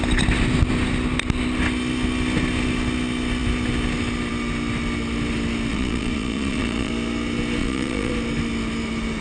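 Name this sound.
motorcycle engine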